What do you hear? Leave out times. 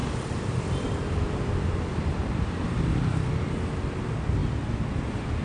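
On-board sound of a motorcycle taxi ride: the motorcycle's engine running steadily under way, with wind rumbling on the microphone and road traffic around.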